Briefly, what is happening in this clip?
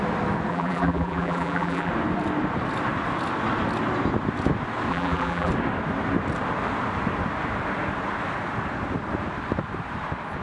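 Airbus A380's four Rolls-Royce Trent 900 jet engines at takeoff thrust as the airliner climbs out.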